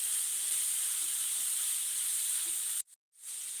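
Onions and chillies sizzling steadily in hot oil in a metal kadai as they are stirred with a wooden spatula. The sound cuts out briefly about three seconds in.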